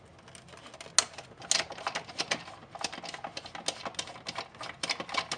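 Hard plastic flashlight housing being handled and worked apart with a screwdriver: many irregular small clicks and taps of plastic parts.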